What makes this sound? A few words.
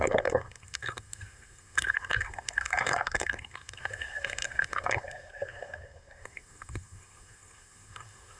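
water splash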